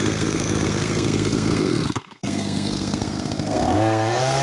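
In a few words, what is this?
brush cutter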